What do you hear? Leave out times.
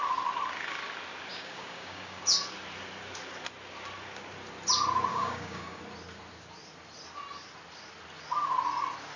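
Caged zebra dove (perkutut) cooing.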